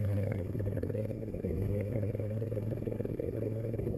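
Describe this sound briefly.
Dodge Brothers rat rod's engine, breathing through a home-built intake and Stromberg carburettors, running steadily as the car drives along.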